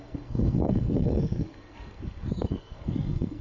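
Marker pen writing on a whiteboard: a run of irregular scratchy strokes, loudest between about a half and one and a half seconds in, with a few more near the end.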